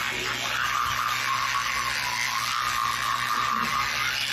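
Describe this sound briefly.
Electric toothbrush running in the mouth, brushing teeth with toothpaste: a steady motor hum under a scrubbing sound that shifts in pitch as the brush moves around the teeth.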